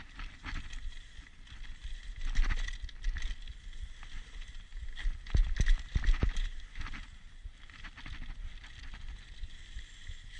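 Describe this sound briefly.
Mountain bike riding along a dirt trail: tyres running over the ground, with the bike rattling and knocking over bumps all the way through.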